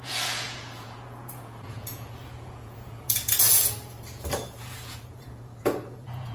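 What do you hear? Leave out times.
Stainless-steel folding wire dish rack being handled and lifted from a steel sink, its wires clinking and rattling in a few short bursts.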